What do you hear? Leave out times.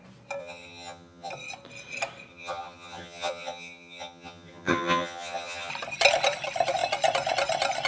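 Wire whisk beating an egg and lemon juice mixture in a glass bowl, its wires clicking against the glass, as hot stock is worked in to temper the eggs. A few slow strokes come first.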